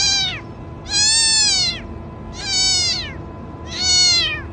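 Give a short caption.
A domestic cat meowing repeatedly.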